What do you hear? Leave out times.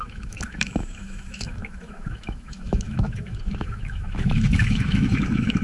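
Underwater scuba breathing.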